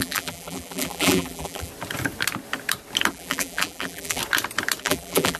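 Irregular sharp plastic clicks and rattles from a 2004 Volvo XC90's automatic gear shifter as it is worked by hand. The shifter will not go into or out of Park, and the owner suspects a broken part inside it.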